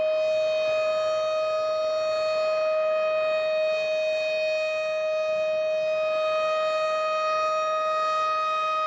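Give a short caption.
Tornado warning siren sounding a steady, unbroken tone at one fixed pitch, with strong overtones.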